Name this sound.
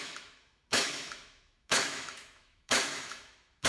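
airsoft pistol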